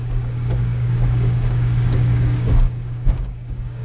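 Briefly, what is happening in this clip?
Indistinct children's voices and chatter over a steady low hum.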